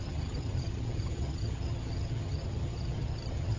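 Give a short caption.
Insects trilling steadily in a high, continuous tone.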